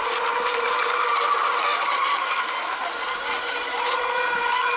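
Electric radio-controlled racing boats running together, their motors giving a steady whine at several pitches at once over a noisy hiss.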